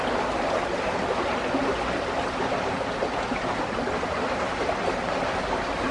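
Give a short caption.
Steady rushing of flowing stream water, an even noise without breaks.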